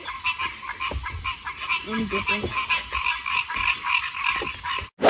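A chorus of frogs calling in rapid, evenly repeated croaks over a steady high whine. Near the end the chorus stops and a single brief, loud burst of noise is heard.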